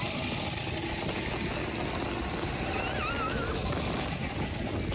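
Go-kart engines droning as the karts drive around the track, under a heavy, gusting low rumble of wind buffeting the microphone.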